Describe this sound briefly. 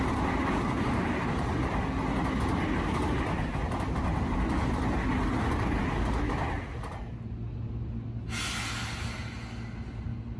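Electric commuter train of the Tokyu red-striped stainless-steel type passing through the station at speed on the through track.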